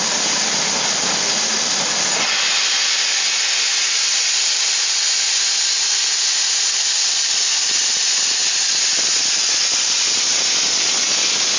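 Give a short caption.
Steam locomotive hissing loudly as steam escapes around its cylinders and wheels.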